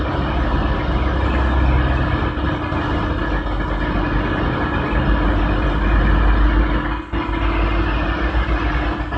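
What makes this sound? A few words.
hydraulic lift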